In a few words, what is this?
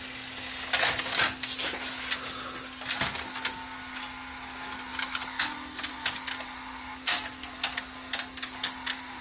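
VCR handling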